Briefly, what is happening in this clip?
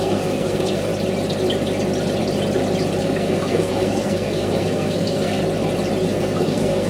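Aquarium equipment running: a steady electrical hum with water trickling and dripping.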